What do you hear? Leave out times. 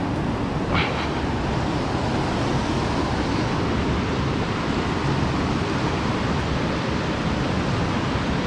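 Steady rush of river water flowing over rocks.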